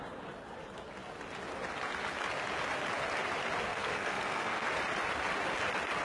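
Theatre audience applauding, the clapping building up over the first couple of seconds and then holding steady.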